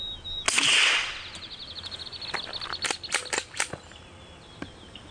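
A single suppressed pistol shot about half a second in from an FN 509 fitted with a JK Armament 155LT suppressor, a sharp crack with a brief tail, followed by a few fainter clicks.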